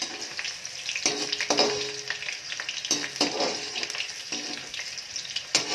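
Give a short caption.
Hot oil sizzling steadily in a steel kadhai as fenugreek and cumin seeds, garlic and green chillies fry for a tadka. A utensil knocks and clinks against the pan several times.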